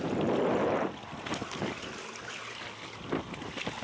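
Wind blowing hard on the microphone for about the first second, then easing, over sea water washing against a small boat's hull, with a few short knocks.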